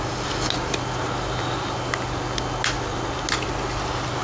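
Clear hard-plastic packaging tray clicking and snapping as an iPod Nano is pried out of it: five or so sharp, separate clicks, the loudest a little past the middle, over a steady low hum.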